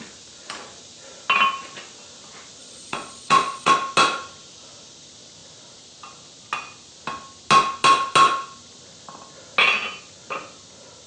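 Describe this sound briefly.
Blacksmith's hammer striking hot steel on a steel anvil, shaping the piece.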